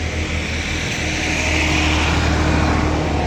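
A motor engine running steadily with a low drone, and a hiss that swells around the middle and eases off toward the end.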